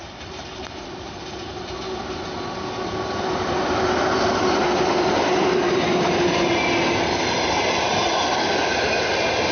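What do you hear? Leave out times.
ČS8 electric locomotive hauling a passenger train through a station at speed.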